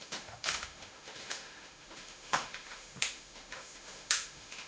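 A handful of faint, irregular clicks and light taps as a multimeter and its test leads are handled and lifted off a hard countertop.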